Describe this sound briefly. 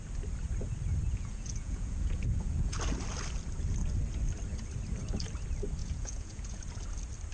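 Wind buffeting the microphone as a low, steady rumble over open water.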